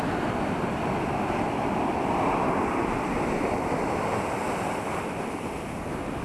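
Ocean surf breaking and washing up a sandy beach, a steady rushing that swells a little two to three seconds in, with wind buffeting the microphone.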